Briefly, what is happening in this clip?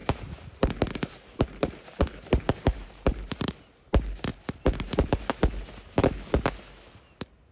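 Two Winda Pulse Pounder salute cakes firing at once.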